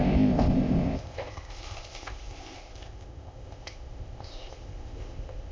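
A loud, steady, engine-like hum that cuts off abruptly about half a second in. Then quiet kitchen clatter: a few light clicks and knocks as cooked noodles are packed into foam takeaway boxes.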